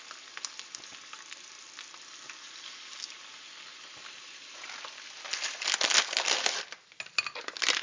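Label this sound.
frying egg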